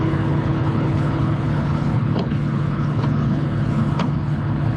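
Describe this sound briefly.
A John Deere combine's diesel engine running steadily at close range, with a steady low hum and occasional light clicks.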